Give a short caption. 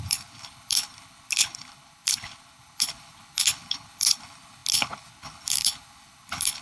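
Glow sticks being bent and cracked.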